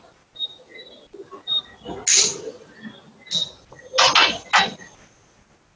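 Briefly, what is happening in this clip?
Scattered brief rustles and knocks from someone moving at a desk close to the microphone.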